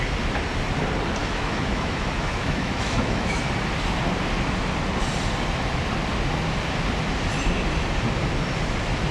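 Steady low roar of city traffic noise, with faint short hisses every couple of seconds.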